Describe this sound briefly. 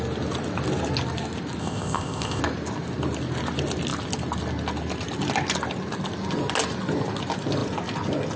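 German Shepherd chewing and crunching raw chicken feet.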